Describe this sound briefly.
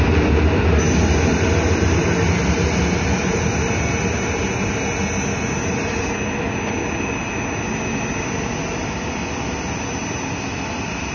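EN57AKM electric multiple unit pulling away from the platform, its running rumble fading steadily as it recedes down the line.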